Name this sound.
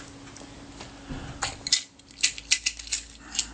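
hand tools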